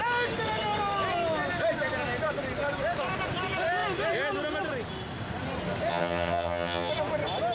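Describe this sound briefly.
A crowd of men's voices shouting over one another, loud and continuous, over a low rumble of street traffic.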